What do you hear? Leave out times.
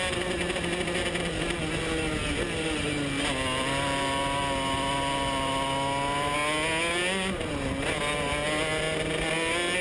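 KZ125 shifter kart's 125 cc two-stroke engine heard from onboard, running hard on track with its pitch rising and falling again and again as it accelerates and slows.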